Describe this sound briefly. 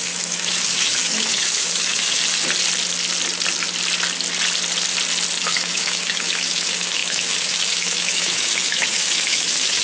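Battered soft-shell crabs deep-frying in hot oil: a steady, dense sizzle and crackle of bubbling oil.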